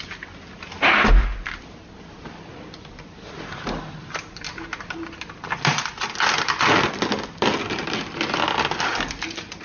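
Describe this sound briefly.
Thin plastic film being peeled off a clear plastic food tray, crinkling and crackling in irregular bursts with clicks from the flexing tray.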